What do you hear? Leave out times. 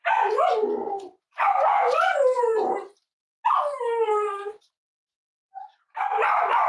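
Cavalier King Charles spaniel barking in a run of short, loud calls, mixed with a few longer drawn-out calls that waver in pitch.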